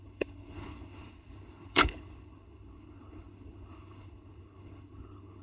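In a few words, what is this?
fishing reel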